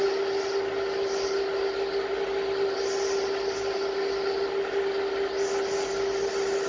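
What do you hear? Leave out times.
Typhoon wind gusting, with irregular low rumbling surges as gusts hit the microphone, over a steady unchanging hum.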